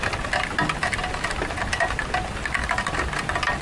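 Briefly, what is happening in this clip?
Light rain on a tile roof: many irregular drops tapping and dripping over a soft steady hiss of rain.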